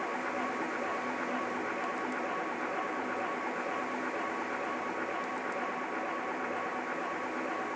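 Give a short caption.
Steady hiss with several steady humming tones running through it.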